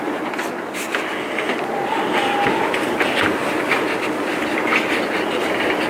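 Pen scratching across notebook paper in a small room, with scattered light ticks and taps over a steady background hiss.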